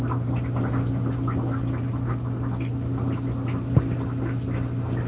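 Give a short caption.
Aquarium equipment running.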